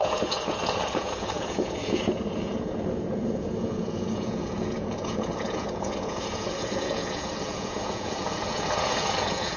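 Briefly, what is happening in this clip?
A freshly cast aluminum hammer head is quenched in a bucket of water.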